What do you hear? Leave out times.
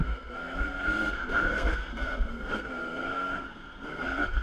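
Dirt bike engine ridden up a steep slickrock climb.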